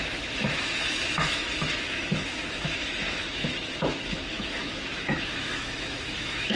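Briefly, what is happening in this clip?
Sausage, tomatoes and peppers sizzling in a frying pan as a wooden spoon stirs them, knocking against the pan about a dozen times at irregular intervals.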